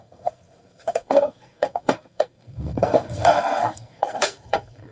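Scattered light clicks and taps of a plastic diamond-painting drill case being handled, with a brief rustle of wrapping about two and a half seconds in.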